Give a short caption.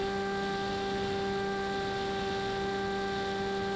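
FPV model plane's motor and propeller running with a steady whine that holds one pitch throughout, picked up by the onboard camera, with air rushing past that swells briefly a few times.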